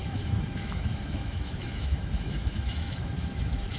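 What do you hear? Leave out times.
Train rolling past, its steel wheels rumbling and clicking over the rails, with a faint steady whine running through it.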